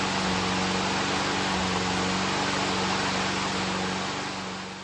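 Honda HRN216 lawn mower's GCV170 single-cylinder engine running at a steady speed, its pitch holding without hunting, then fading out near the end.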